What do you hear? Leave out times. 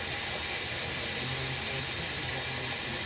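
Hot water running from a bathroom sink tap in a thin stream into the stoppered basin, filling it: a steady hiss of splashing water.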